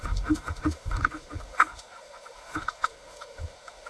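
Irregular light clicks and taps, a few a second, with soft low knocks in the first half: small objects being handled by hand.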